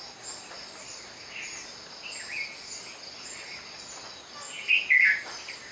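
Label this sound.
birds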